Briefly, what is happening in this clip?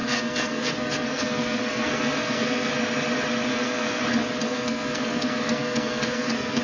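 Motor-driven boring tool turning steadily inside an aluminium motorcycle crankcase, its cutter enlarging the cylinder bore. It makes a steady hum, with a fast, light ticking from the cut that comes and goes.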